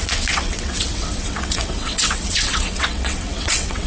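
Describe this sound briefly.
Close-up eating sounds: wet chewing, lip smacks and many sharp clicks from a mouth full of food, with the rustle of an aluminium foil tray as food is picked up by hand.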